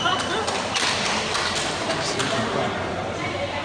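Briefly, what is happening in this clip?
Badminton rackets striking a shuttlecock in rallies: a stream of sharp, irregular hits, over the voices of people talking in the hall.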